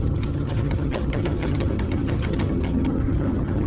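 A quick, irregular run of light clicks lasting about two seconds, over a steady low hum.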